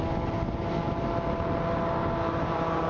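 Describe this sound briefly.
Propeller engine of a tethered Fly By Wire craft running steadily with a droning whine. It dips and comes back as the craft swings past.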